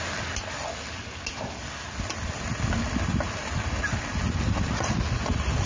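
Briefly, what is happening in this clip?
A spatula stirring thick kalmi sag (water spinach) with fish heads in a sizzling pan, with a steady hiss and a few sharp clicks of the spatula against the pan.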